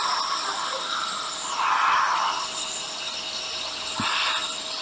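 Electric air blower running with a steady hiss as it blows a freshly cleaned circuit board dry. The air rushes louder a little before halfway and again near the end.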